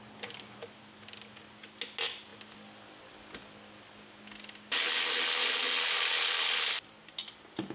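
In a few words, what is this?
electric ratchet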